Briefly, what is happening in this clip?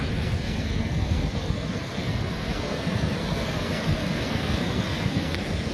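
Flash-flood torrent of muddy water rushing across a valley floor, a steady dense rushing noise. A faint shout comes through early on.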